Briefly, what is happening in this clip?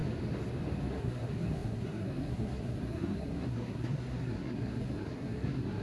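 New York City subway train, an R142, running on the rails with a steady, continuous noise of wheels and car body.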